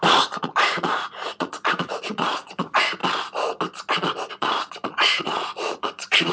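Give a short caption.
Beatboxing into cupped hands.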